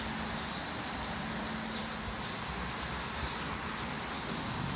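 Steady outdoor background noise with a thin, even high-pitched whine and no distinct kicks or voices.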